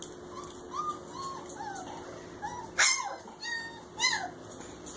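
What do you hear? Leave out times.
Three-week-old German Shepherd puppies whimpering and squeaking in short, high-pitched cries.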